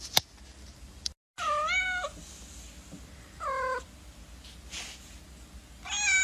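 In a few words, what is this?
kitten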